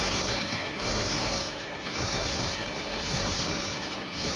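Mine shaft cage descending with a steady mechanical rumble. A rhythmic hiss swells about once a second over it.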